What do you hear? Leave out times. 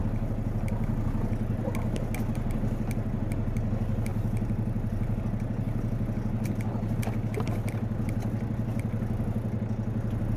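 Dump truck's diesel engine idling steadily, heard from inside the cab.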